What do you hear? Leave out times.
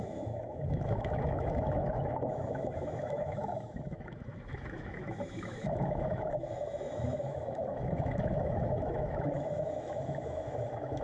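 Muffled underwater sound through a camera housing.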